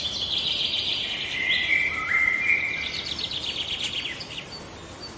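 Channel-logo intro sound: high whistling tones held for a second or so each, stepping down in pitch and back up, then a fluttering trill that fades out, over a steady hiss.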